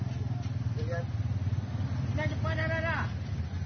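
A motor engine running steadily at idle, a constant low hum under the scene, with a voice heard briefly about two and a half seconds in.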